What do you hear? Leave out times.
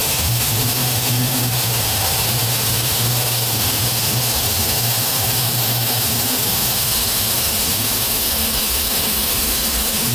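CNC machining centre rough-milling steel with a bullnose face mill at a 2.8 mm depth of cut, cooled by a blast of dry air: a continuous hiss over the low hum of the cutter working.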